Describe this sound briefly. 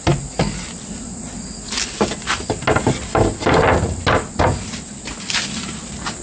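A steady high insect drone runs under scattered knocks and light clatter from materials being handled.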